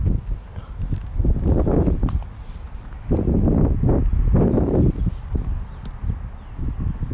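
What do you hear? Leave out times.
Wind buffeting the action-camera microphone on an exposed rooftop, coming in loud rumbling gusts.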